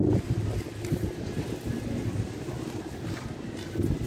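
Wind buffeting the microphone: a low, steady rumble, with one brief loud blast just after the start.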